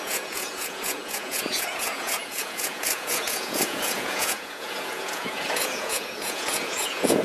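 Electric arc welding on a steel-tube frame, crackling in quick regular pulses about five times a second. Near the end an angle grinder starts grinding the fresh weld, much louder.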